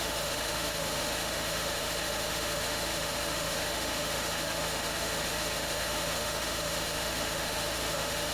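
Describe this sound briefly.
Volkswagen TDI diesel engine idling steadily with the bonnet open, while the alternator charges the battery under the load of the headlights and blower fan.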